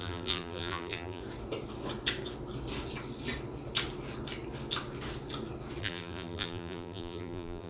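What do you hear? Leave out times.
Close-up eating sounds: a bite into a piece of bread and chewing, heard as three short clusters of crisp clicks over a faint steady hum.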